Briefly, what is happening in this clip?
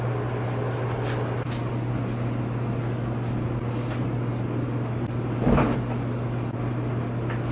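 Household knocks over a steady low hum.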